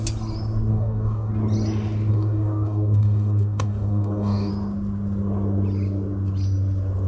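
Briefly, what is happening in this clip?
Soil and roots being scratched and teased apart with a hand tool, with a few sharp clicks of the tool. A steady low mechanical hum runs underneath and is the loudest sound; its pitch shifts slightly now and then.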